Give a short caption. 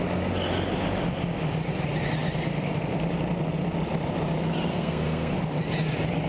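Go-kart engine running hard, heard from on board the kart, its pitch dipping and climbing back several times through the corners.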